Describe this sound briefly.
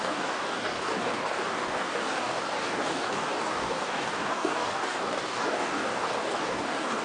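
Small mountain stream flowing and splashing over a low rocky cascade, a steady rush of water.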